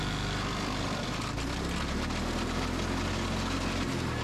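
Cub Cadet XT1 riding lawn mower's engine running steadily at speed, heard close from the seat as it is driven across the lawn.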